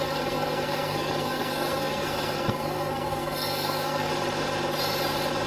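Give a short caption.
Steady mechanical hum of a film projector running, a stack of even tones that does not change.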